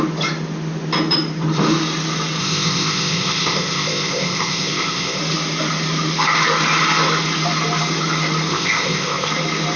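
A few knocks, then water from a kitchen tap starts about one and a half seconds in and runs steadily into the sink, growing louder twice, near the middle and near the end. A steady low hum runs underneath.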